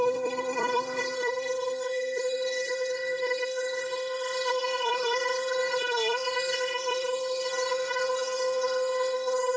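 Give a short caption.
Federal Signal 508 rotating outdoor warning siren sounding a steady, single-pitched tone during its monthly test. Its loudness swells and fades slightly as the horn turns.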